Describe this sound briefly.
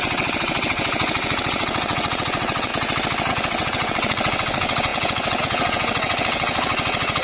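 Small engine-driven water pump running steadily with a fast, even beat while it drains water from a flooded field.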